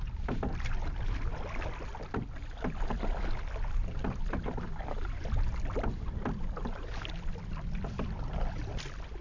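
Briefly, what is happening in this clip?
Canoe being paddled on a lake.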